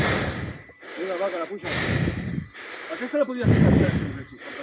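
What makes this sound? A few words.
breathing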